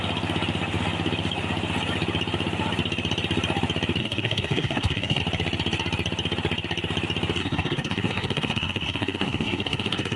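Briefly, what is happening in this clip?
Diesel engine running steadily, driving a corn sheller, mixed with a continuous rattling hiss of corn being threshed through the drum.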